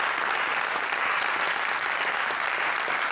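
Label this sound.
applause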